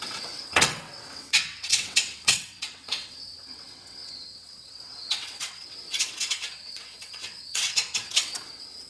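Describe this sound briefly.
Scattered metal clicks and clinks in small clusters as bolts and nuts are fitted by hand into a steel garage-door track and its flag bracket. A steady high cricket trill runs underneath.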